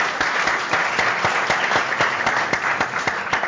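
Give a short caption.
Audience applauding.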